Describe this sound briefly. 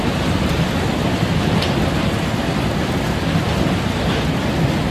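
Hail and heavy rain pelting the ground in a steady, loud hiss, with a low rumble underneath.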